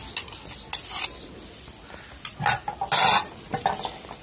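A spoon knocking and scraping against a bowl and the plastic blender jar as yogurt is spooned in: a few light clicks, and one short scrape about three seconds in.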